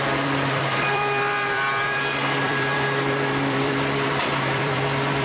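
A woodworking machine runs with a steady hum, its spinning red abrasive brush wheels working against the wooden piece. A single short click comes about four seconds in.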